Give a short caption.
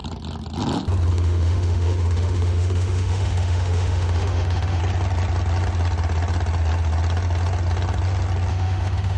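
The jet boat's 468 cubic-inch big-block V8 running loud and steady for long stretches, heard across several cut-together clips.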